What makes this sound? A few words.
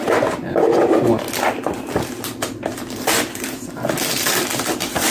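wrapping paper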